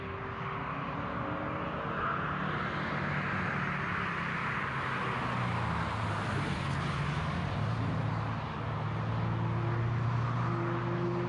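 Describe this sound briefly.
Several cars driving past at speed on a racetrack, one after another and overlapping, their engine notes climbing and dropping in pitch as they accelerate and pass, over the rush of tyres and wind.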